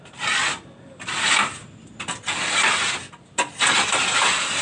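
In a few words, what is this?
roof tiles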